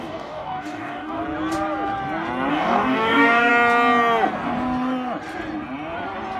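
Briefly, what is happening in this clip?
Many weaner calves bawling in steel saleyard pens, their calls overlapping one another.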